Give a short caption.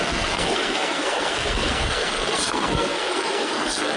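The Current River running over a shallow gravel riffle: a steady rush of flowing water.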